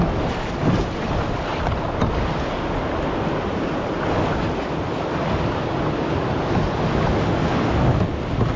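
Whitewater rapids rushing loudly and steadily around an open canoe as it runs through standing waves.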